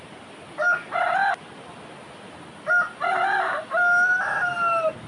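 Rooster crowing twice, loud: a short, clipped crow about a second in, then a full crow of several notes from about three seconds in that ends on a long falling note.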